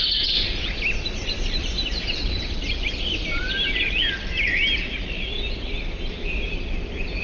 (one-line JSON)
{"title": "Bišar, Slovakia - Nature reserve Bišar, Slovakia: Morning Birds and Roe Deer", "date": "2018-05-20 05:17:00", "description": "Bišar is a nature reserve in eastern Slovakia located in hills near Tichý Potok village. It is protected for its mountain meadows with specific flora. It is also free from man-made noise. Surrounding forests are interesting for their wildlife. This is part of a dawn chorus recording with roe deer going by.", "latitude": "49.11", "longitude": "20.80", "altitude": "901", "timezone": "Europe/Bratislava"}